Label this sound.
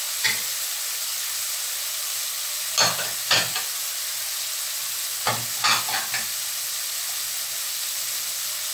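spatula and pan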